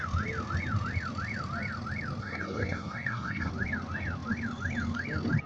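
Emergency vehicle siren in a fast yelp, its pitch rising and falling about three times a second, cutting off suddenly near the end.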